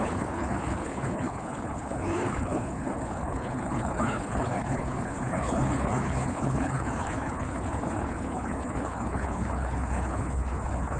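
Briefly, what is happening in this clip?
Steady outdoor background noise: a thin, steady high-pitched tone over a low rumble.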